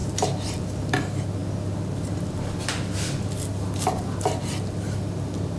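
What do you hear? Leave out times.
Chef's knife slicing through a rolled rabbit saddle and knocking on a wooden cutting board: several sharp taps with short slicing strokes between them, over a steady low hum.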